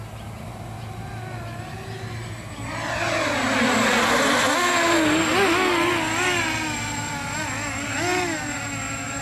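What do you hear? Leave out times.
Quadcopter drone's motors and propellers whining in fast flight, the pitch rising and falling with throttle. It swells loud in several passes.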